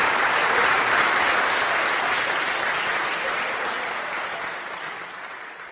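Audience applauding in a lecture hall, a dense steady clapping that tapers off and fades out near the end.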